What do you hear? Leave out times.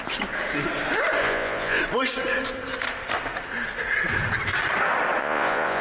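Skateboard sounds on a concrete floor: wheels rolling, with many sharp knocks from tail pops and landings, among voices that cannot be made out.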